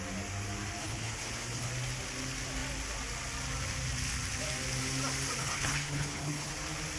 Fountains at Krynica-Zdrój, Polska - (648 BI) walk around fountains and further
Walk around fountains and further down the park.
Recorded with DPA 4560 on Sound Devices MixPre6 II.